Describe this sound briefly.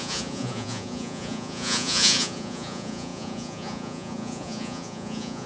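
Soft handling noises: a few brief rustles and scrapes.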